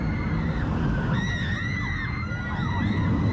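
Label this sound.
roller coaster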